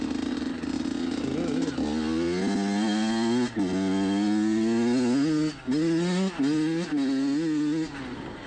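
Honda CR85 85cc two-stroke dirt bike engine under throttle on the trail, its pitch climbing and falling repeatedly with several brief sharp drops as the throttle is rolled off, then running lower and quieter near the end.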